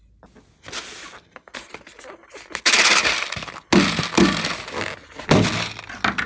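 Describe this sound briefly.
A tool scraping and crumbling pressed eyeshadow out of a plastic palette in short scratchy strokes.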